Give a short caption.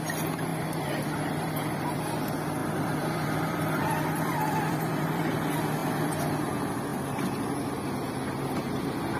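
Heavy diesel construction machinery running steadily, with a continuous engine drone: an excavator and a road roller working, with tipper trucks nearby.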